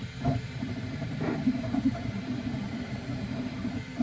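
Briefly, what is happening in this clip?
Fused-filament 3D printer running mid-print: a steady motor and fan hum with quick, irregular stepper-motor moves of the print head as it lays down plastic.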